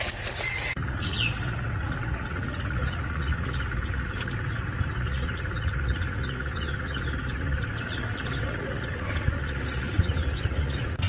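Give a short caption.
Outdoor animal ambience.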